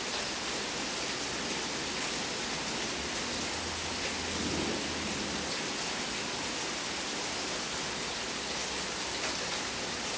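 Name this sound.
rain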